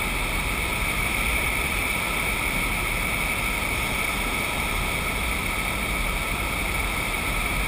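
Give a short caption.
Steady faint background hiss with a low rumble, unchanging and without any distinct event.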